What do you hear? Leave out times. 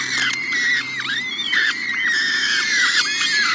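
Downy peregrine falcon chicks begging for food as they are fed, a continuous stream of rapid, overlapping high-pitched calls.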